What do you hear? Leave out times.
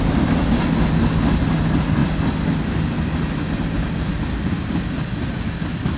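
Freight cars of a passing mixed freight train rolling by at close range.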